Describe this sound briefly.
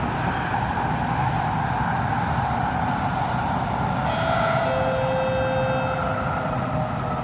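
Kawasaki Heavy Industries C151 metro train heard from inside the car, running through a tunnel.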